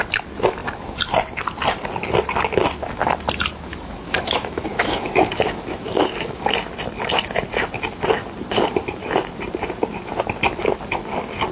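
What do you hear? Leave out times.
Close-miked chewing of pressed boiled pork slices and seasoned dried radish strips: continuous wet smacking and crunching bites, with no words.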